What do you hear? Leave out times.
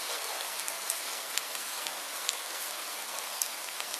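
Steady rain falling into a puddle: a constant even hiss dotted with many sharp little ticks of single drops striking the water.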